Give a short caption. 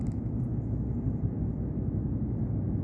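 Steady low background rumble, with a few faint small clicks as Cat6 wire cores are pressed by hand into the slots of an RJ45 keystone jack.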